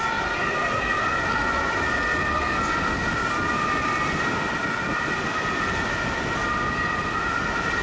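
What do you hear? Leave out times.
German two-tone emergency vehicle siren (Martinshorn) sounding continuously, switching back and forth between two pitches, over the rumble of truck and city traffic engines.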